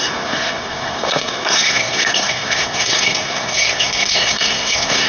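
A bunch of keys jangling, shaken repeatedly from about one and a half seconds in, with one sharp click just before.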